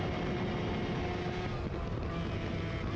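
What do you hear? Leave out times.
Yamaha KT100 single-cylinder two-stroke kart engine running hard at race pace.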